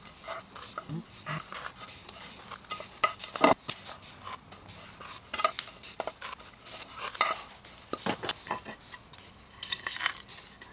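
Wooden boards and a brass wheel marking gauge handled on a workbench: scattered light knocks and clicks of wood and metal, the loudest a little under four seconds in.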